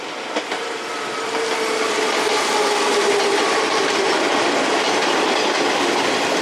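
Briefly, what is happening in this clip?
Izu Hakone Railway 3000 series electric train passing by, its wheels clacking over the rail joints in quick repeated beats.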